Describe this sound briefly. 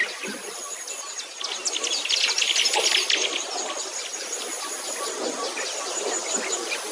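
Wild birds chirping and calling, with a high-pitched insect trill pulsing on and off throughout.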